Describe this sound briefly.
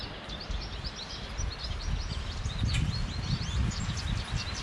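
Outdoor bird chorus: many short, high chirps and calls from small songbirds, over a low wind rumble on the microphone.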